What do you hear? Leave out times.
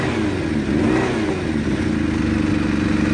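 Kawasaki ZX750 J1 inline-four motorcycle engine running right after starting.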